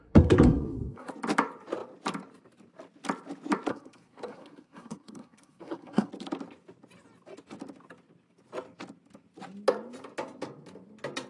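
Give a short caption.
Laundry being handled at a top-loading washing machine.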